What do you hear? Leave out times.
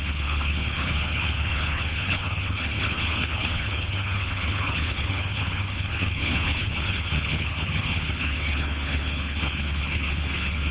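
Ultralight aircraft engine and propeller running steadily in cruise flight: a constant low drone mixed with rushing wind over the microphone.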